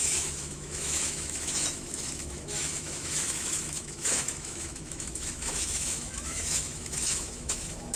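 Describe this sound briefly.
Rustling and crackling of a thin plastic rubbish bag and dry leaves handled by hand as they are gathered into it.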